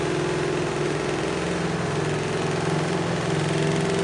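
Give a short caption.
Ducati MotoGP racing bike's V4 engine running steadily and loud.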